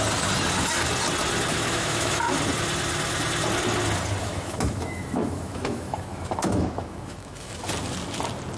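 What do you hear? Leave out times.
A small Suzuki SJ-series soft-top 4x4 pulls up with its engine running steadily.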